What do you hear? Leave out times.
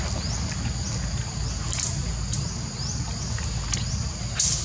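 Outdoor wildlife ambience.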